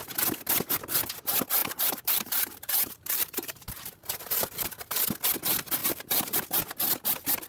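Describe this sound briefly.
Saber-ground fixed-blade neck knife slicing strips off a sheet of corrugated cardboard on its sharp factory edge. A quick run of short slicing strokes.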